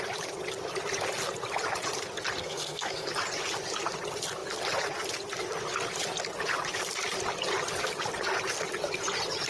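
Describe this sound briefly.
Rain pattering on the kayak and the river surface.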